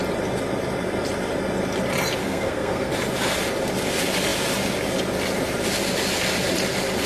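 Steady hum of a car idling, heard inside the cabin, with a paper napkin crinkling between about two and a half and six and a half seconds in.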